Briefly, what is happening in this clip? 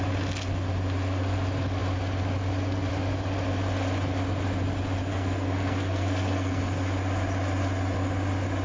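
Prinoth AHWI Raptor 800 tracked forestry mulcher at work: its 640 hp diesel engine running steadily under load with a deep hum, while the front mulching head grinds through stumps and logs. A thin high whine sits above it and drifts up and down in pitch.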